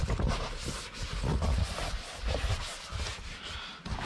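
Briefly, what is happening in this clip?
Irregular knocks, thumps and rustling of camping gear being handled in the back of a car: a foam sleeping pad and bags shifted about.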